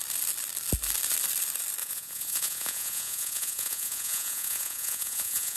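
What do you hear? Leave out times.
Flux-core MIG welder laying a bead on 14-gauge plate steel with .035 flux-core wire.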